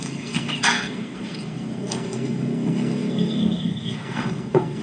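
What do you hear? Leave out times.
A cleaver chopping ginger-like root and spices on a cutting board.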